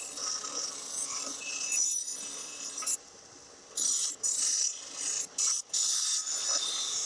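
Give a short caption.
Power tools grinding rust off a steel garden shovel: a rotary tool's grinding stone and a bench grinder's wheel against the metal, running in stretches broken by short pauses.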